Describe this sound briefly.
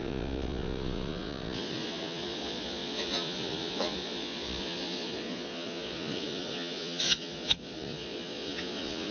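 A river flowing steadily, with a few sharp clicks scattered through.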